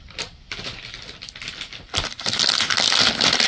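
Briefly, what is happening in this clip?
Plastic bubble mailer and plastic bags crinkling and tearing as they are opened by hand, in bursts.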